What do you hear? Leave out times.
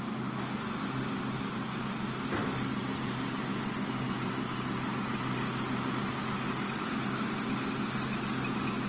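New Holland CSX7070 combine harvester running steadily under load while cutting and threshing wheat: a constant engine hum over a hiss of machinery. It grows gradually louder as the combine comes closer.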